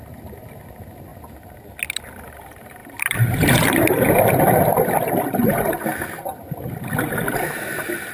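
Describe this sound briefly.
Muffled gurgling and rumbling water noise picked up by a camera underwater.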